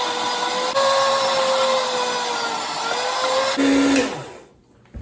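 Electric meat slicer running, its motor and spinning blade humming steadily while turkey breast is sliced, with the pitch dipping slightly about three seconds in. About four seconds in it drops to a lower tone, then winds down and stops.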